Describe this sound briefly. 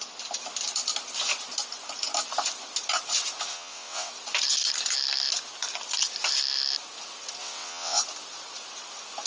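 Irregular small plastic clicks and taps of memory sticks being handled and pressed into a motherboard's RAM slots, the slot latches snapping shut.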